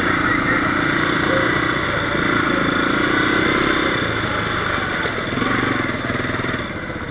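Quad (ATV) engine running under way on a rutted dirt trail, its note swelling and easing a few times with the throttle.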